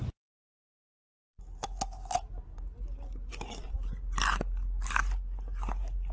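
Sika deer stag chewing close to the microphone: an irregular run of crunches and sharp clicks, starting after about a second of dead silence, loudest in the middle.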